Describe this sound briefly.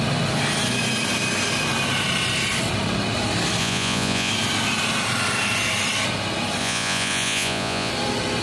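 Optician's hand lens edger motor running steadily.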